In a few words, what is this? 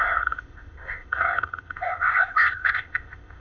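laughter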